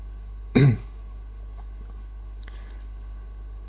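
A man coughs once, briefly, about a second in, followed by a few faint clicks near three seconds, over a steady low hum.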